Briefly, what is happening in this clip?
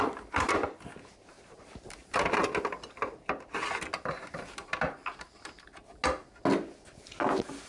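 Plastic back cover being handled and pushed onto a register's stand: a string of sharp knocks and clicks, with two stretches of rubbing and scraping.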